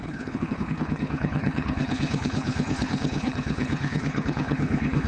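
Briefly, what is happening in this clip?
A 2003 Triumph Bonneville America's parallel-twin engine idling steadily with an even pulse.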